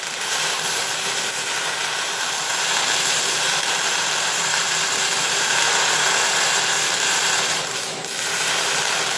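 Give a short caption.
MIG welding arc on a steel I-beam.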